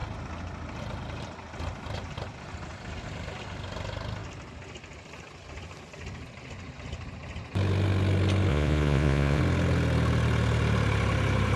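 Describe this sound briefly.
Sonalika DI-47 RX diesel tractor engine pulling a loaded trolley.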